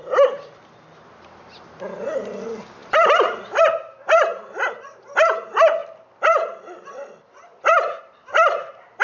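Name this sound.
dog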